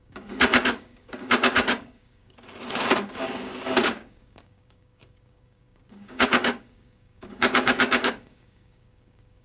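Mechanical adding machine clattering in five bursts, about a second each, as figures are run through it.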